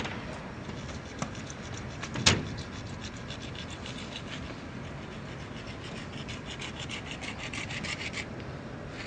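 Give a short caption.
Hacksaw cutting plastic electrical conduit pipe.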